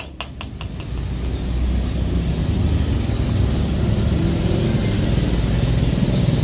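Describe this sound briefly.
Metal spatula scraping and clinking against a large aluminium wok of fish curry.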